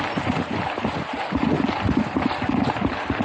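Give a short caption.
Bicycle riding over a rough dirt track: a dense, irregular rattle and knocking of the bike and its mounted camera over bumps.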